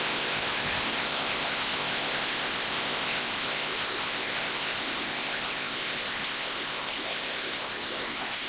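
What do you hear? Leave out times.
Loud, steady static hiss, like white noise, with no other sound standing out from it.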